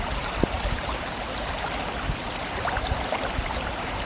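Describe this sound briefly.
Steady rushing of flowing water, a stream or brook.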